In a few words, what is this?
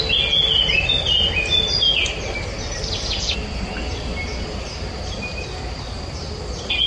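songbird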